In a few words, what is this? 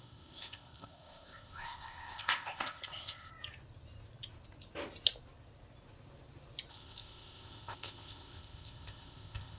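chicken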